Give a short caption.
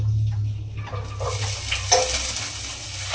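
Food frying in a pan on a gas stove.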